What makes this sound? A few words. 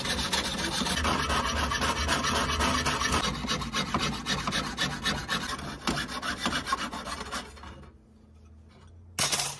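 jeweler's saw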